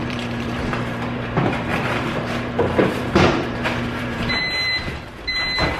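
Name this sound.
microwave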